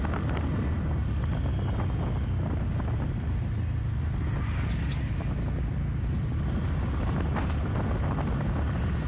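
Steady engine rumble and road noise of a moving vehicle, heard from on board as it drives along a road.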